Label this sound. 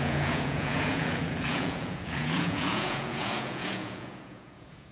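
monster truck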